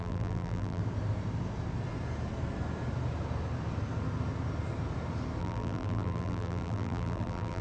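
Steady low rumbling background noise with a constant low hum.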